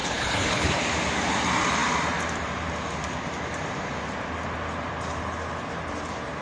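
Steady outdoor city background noise: a low hum under an even hiss, with no single clear event.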